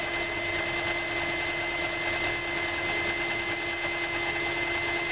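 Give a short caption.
Genesis cordless drill running steadily with a diamond core bit grinding into a glass bottle, cooled by a trickle of hose water; a constant motor whine.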